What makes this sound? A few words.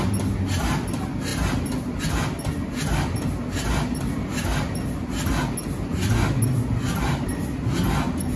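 stationary engine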